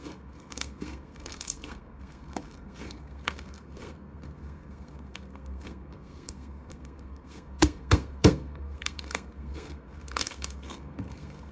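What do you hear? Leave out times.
Hands squeezing and kneading thick white slime, giving soft, scattered sticky pops and crackles.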